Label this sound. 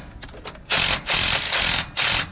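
impact wrench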